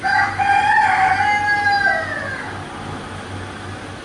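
A rooster crowing once, a call about two seconds long that holds its pitch and then drops at the end.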